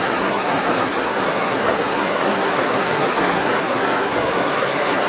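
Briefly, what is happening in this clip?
River water flowing over a shallow, stony bed.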